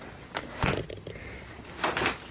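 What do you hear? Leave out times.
Plastic sheet-protector pages of a sticker binder rustling as they are flipped and handled, with a run of sharp clicks and knocks.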